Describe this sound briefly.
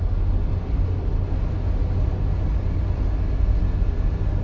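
Car driving, heard from inside the cabin: a steady low road and engine rumble.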